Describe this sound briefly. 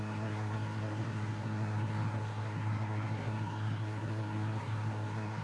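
Steady hum and whir of an electric box fan running. Faint chewing of a rubber Kong toy by a husky puppy comes through now and then.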